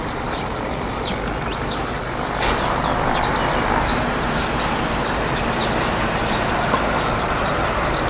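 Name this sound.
airplane engine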